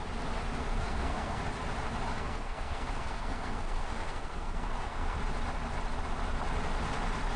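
Chevrolet Silverado pickup carrying a slide-in camper driving on a gravel road: steady rumble of tyres on gravel and engine running.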